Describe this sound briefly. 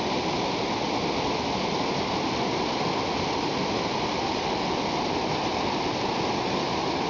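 Hot-spring waterfalls and cascades rushing over rocks into pools.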